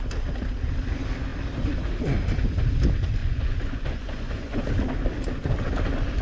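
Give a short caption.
Mountain bike descending a dirt trail: tyres on loose dirt and rock and the bike rattling over the bumps, with a steady low rumble that swells and eases with speed.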